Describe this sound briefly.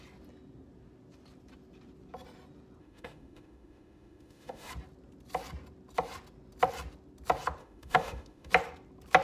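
Kitchen knife dicing an onion on a wooden cutting board.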